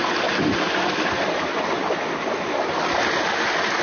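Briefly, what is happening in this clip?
Water pouring from the outlet of a motor-driven irrigation pump into a field channel.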